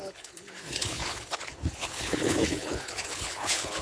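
A low cooing bird call about two and a half seconds in, over faint murmuring voices.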